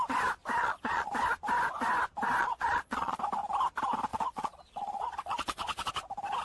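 White-breasted waterhen calling: a fast, continuous run of repeated notes, broken by short gaps every second or so.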